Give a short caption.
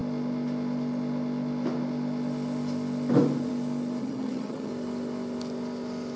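Steady electric hum of a running motor on the refrigeration setup.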